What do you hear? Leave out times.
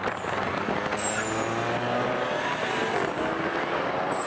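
Car engines revving and accelerating through the gears, pitch climbing and dropping again several times over steady road noise.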